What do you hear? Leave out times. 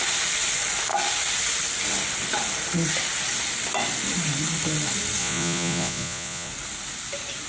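Onion, tomato and green chillies sizzling in oil in a non-stick kadai while a steel spatula stirs them.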